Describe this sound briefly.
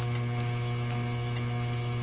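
Salvaged treadmill DC motor driving an antique sandstone grinding wheel by flat belt, giving a steady low hum.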